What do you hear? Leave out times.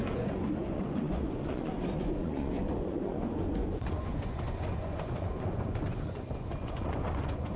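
Narrow-gauge passenger train running, heard from an open carriage door: a steady loud rumble of wheels on the rails, dotted with quick clicks and clacks over the track joints.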